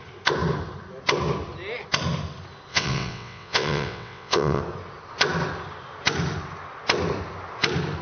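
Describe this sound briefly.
Steel claw hammer driving a large nail into a timber roof beam.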